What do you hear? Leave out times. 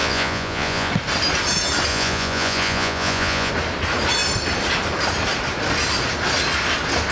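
Freight train of tank wagons rolling past, with a steady rumble and a continual clickety-clack of wheels over rail joints.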